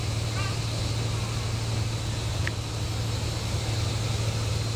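Steady low drone of a moving tour bus heard from inside the cabin: engine and road noise, with one small tick about two and a half seconds in.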